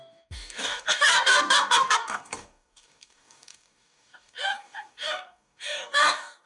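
A woman bursting into loud laughter: a run of quick laughs lasting about two seconds, then four shorter bursts of laughter near the end.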